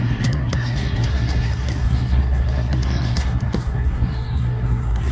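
Light clicks and rustles of a paper sticker sheet being handled, over a steady low hum, with a few faint high chirps.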